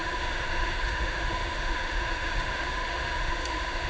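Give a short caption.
Electric bike motor whining steadily.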